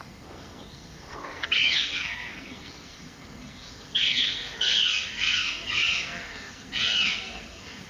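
High chirping calls, each a quick falling note: one burst about two seconds in, then a run of five or so from about four to seven and a half seconds, over a faint steady outdoor hiss.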